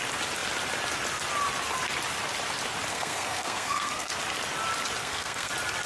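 Steady rain falling, with scattered sharp drop ticks and a faint tone in the background that slowly falls and rises.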